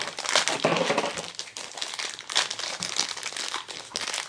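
Crinkly yellow wrapper of a Shopkins Wild Style pet pod crackling and rustling as hands peel and crumple it off, in a rapid run of short crackles.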